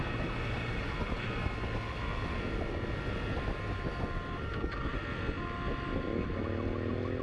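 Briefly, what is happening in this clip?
Police motorcycle engine accelerating hard, its pitch rising in several sweeps as it runs up through the gears, over a continuous two-tone siren.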